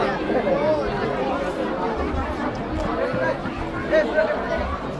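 Several people talking at once: overlapping crowd chatter with no single clear voice.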